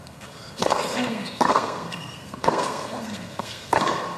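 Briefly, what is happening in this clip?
Tennis rally on a hard court.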